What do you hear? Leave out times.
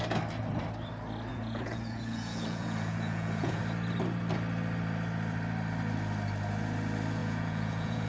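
Diesel engine of a Cat E70B tracked excavator running steadily under digging and swinging load, with a farm tractor's engine running alongside.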